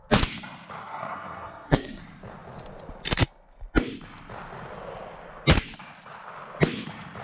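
A run of shotgun shots, about eight sharp reports spaced irregularly, some coming in quick pairs. The loudest ones ring out with a long echo that fades over about a second.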